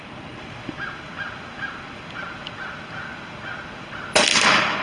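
Umarex Gauntlet .25 PCP air rifle firing one shot about four seconds in: a single sharp crack of released compressed air with a short fading tail.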